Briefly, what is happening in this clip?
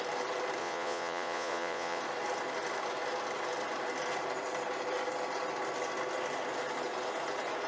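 Benchtop drill press running with a steady hum, its large metal-cutting twist bit boring into a block of wood.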